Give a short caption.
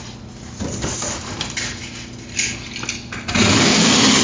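Cardboard bike box being opened and the bicycle and its parts taken out and handled: scattered knocks and clatter.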